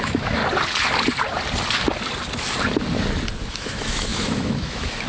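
Footsteps through tall dry grass, the stems rustling and swishing against legs and boots in a string of crackles, with wind buffeting the microphone as a low rumble.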